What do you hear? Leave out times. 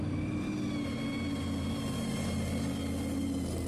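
Supercharged V8 of a 1970 Camaro pro street car driving by at low speed: a deep, steady engine note with a high blower whine on top.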